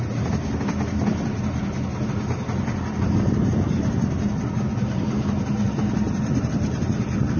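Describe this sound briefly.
Fishing boat's engine running steadily: a low, even hum with a constant hiss above it.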